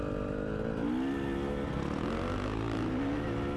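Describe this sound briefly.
KTM 300 two-stroke dirt bike engine under hard use, its pitch climbing and dropping again and again as it revs up and backs off.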